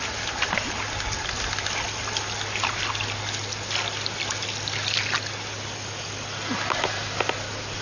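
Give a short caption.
Light, irregular clicks and ticks from a feeder rod and spinning reel being handled.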